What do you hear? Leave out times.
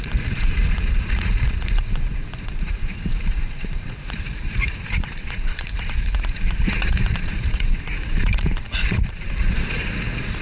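Mountain bike descending a dirt and gravel trail: tyres rumbling over the ground with the bike rattling and clicking over bumps.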